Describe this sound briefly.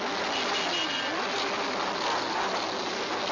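A procession of motorcycles, sport bikes and V-twin cruisers, riding past one after another. Their engines overlap, rising and falling in pitch as each bike accelerates and goes by.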